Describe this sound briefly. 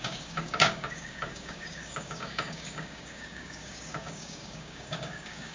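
Hands rubbing a thick, wet spice paste into a scored whole pomfret on a plate: small irregular squishing clicks and smacks of fingers on fish and plate.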